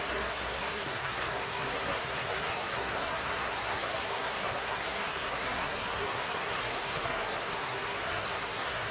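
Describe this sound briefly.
Steady rushing of a fast, muddy river running high after days of rain, flowing over rocks and small rapids.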